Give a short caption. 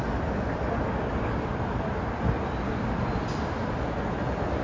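Steady low rumble of vehicle engines and traffic, with faint low voices underneath.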